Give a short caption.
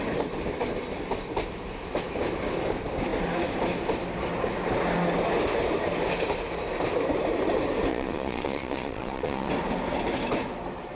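Toshiba electric train with double-deck coaches rolling past close by, its wheels clacking over the rail joints with a steady stream of sharp clicks.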